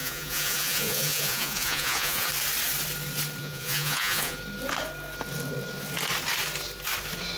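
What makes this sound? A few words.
plastic packet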